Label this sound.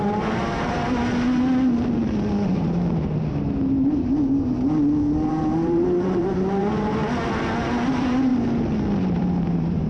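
race car engine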